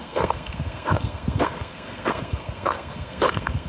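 Footsteps on sandy ground at a walking pace, a step roughly every half-second or so.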